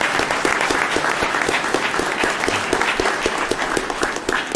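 Audience applauding, a dense patter of many hands clapping, tapering off near the end.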